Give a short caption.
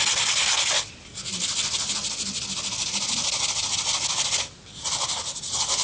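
A pencil shading on paper: runs of quick back-and-forth scratchy strokes, broken by short pauses several times.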